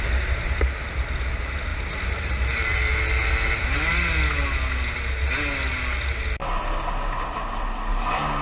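Sportbike engine heard from an onboard camera at speed, under heavy wind rumble on the microphone. Around the middle the engine pitch drops and rises again, as with the rider rolling off and back on the throttle; the sound cuts abruptly to a similar engine-and-wind mix near the end.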